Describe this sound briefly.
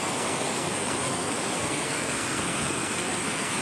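A waterfall's white water pouring over rocks, a steady, even rushing noise.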